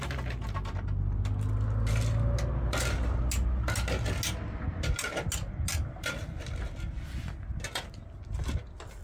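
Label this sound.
rake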